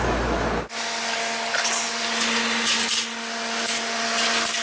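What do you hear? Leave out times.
Outdoor air-conditioning condensing unit running: a steady motor hum with the whir of the fan.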